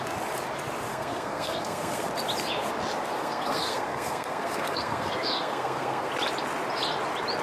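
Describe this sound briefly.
Small birds chirping now and then over a steady outdoor background noise.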